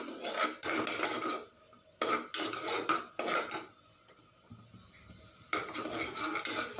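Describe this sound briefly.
Metal spoon stirring and scraping a thick onion and ginger-garlic paste frying in oil in a pressure cooker, with many quick scrapes and clinks against the pot's sides and base, over a faint sizzle. The stirring stops briefly a few times.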